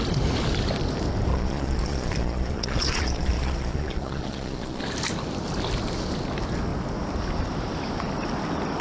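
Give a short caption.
Ocean water sloshing and lapping around a camera at the sea surface, with wind on the microphone and scattered sharp ticks.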